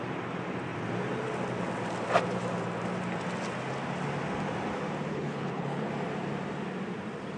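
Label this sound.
siren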